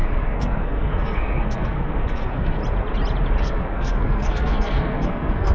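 Wind rushing over the camera's microphone, with small birds chirping and twittering in the scrub; the chirps come thickest around the middle, with a few short whistles.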